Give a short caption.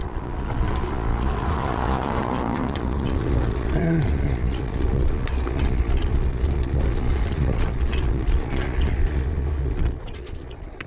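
Riding noise from a moving e-bike: wind buffeting the GoPro microphone over a low tyre rumble, with frequent small rattles and clicks.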